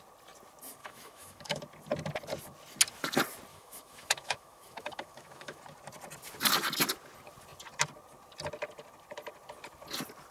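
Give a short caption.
Scattered clicks, taps and short rattles of hard plastic and metal parts being handled, as an ASUS ROG Strix LC 360 AIO water cooler's pump head is set onto the CPU and fastened down, over a faint steady hum.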